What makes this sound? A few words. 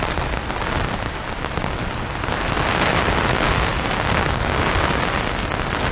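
rain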